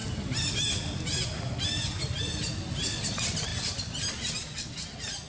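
Short, high-pitched chirping or squeaking animal calls, two or three a second, over a low steady rumble, thinning out and fading near the end.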